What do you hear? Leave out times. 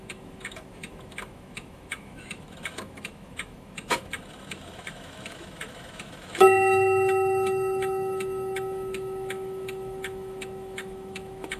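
Antique Seth Thomas Cymbal 2 bim-bam clock ticking steadily.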